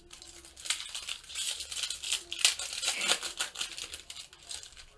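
Shiny wrapper of a Topps High Tek baseball card pack crinkling and tearing as it is pulled open by hand, in irregular crackles that are busiest in the middle.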